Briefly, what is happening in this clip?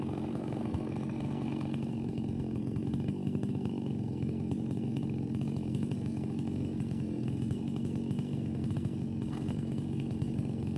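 Small chainsaw running without pause.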